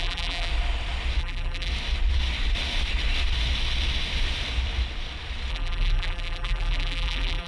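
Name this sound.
bike tyres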